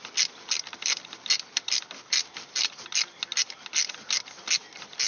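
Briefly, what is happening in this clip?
Socket ratchet wrench clicking in a quick, even series as it runs a nut down a bolt.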